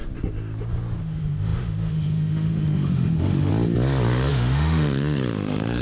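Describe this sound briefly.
Kawasaki KLX 140L dirt bike's single-cylinder four-stroke engine, fitted with an aftermarket exhaust pipe, revving up and down through turns.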